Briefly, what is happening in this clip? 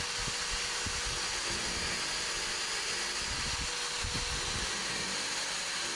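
Electric hand drill clamped in a pillar-style drill stand, running continuously at speed with a steady motor whine while drilling holes into a workpiece.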